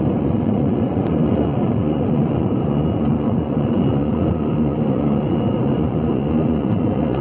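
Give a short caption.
Jet airliner engines heard from inside the passenger cabin during the takeoff roll.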